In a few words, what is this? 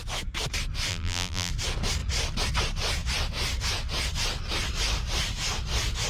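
scrub brush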